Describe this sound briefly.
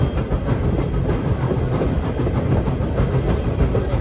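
Steam train running, heard from an open passenger car: a steady rumble of the cars with clickety-clack on the rails.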